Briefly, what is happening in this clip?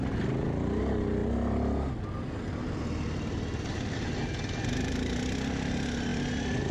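Quad bike engine running under way, its note rising and falling as the throttle is opened and eased off several times, with wind and track noise.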